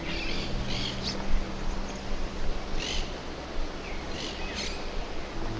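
Several short bird chirps over a steady background hiss and a low steady hum.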